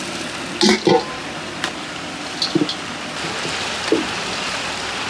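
Kitchen clatter: two sharp knocks close together about half a second in, then a few lighter clicks, over a steady background hiss.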